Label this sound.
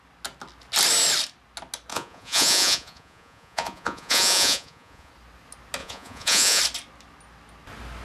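power drill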